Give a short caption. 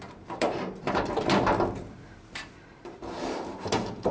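A clear plastic pegboard panel being handled and hung on magnet clips inside a steel-and-glass IKEA MILSBO cabinet: a run of irregular knocks, taps and rattles as it bumps the frame and clips.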